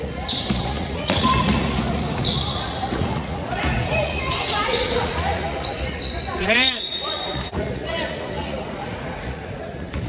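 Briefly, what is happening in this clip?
Echoing gym crowd chatter with a basketball bouncing on a hard court.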